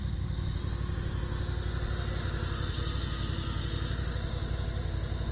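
ATV engine running steadily at idle.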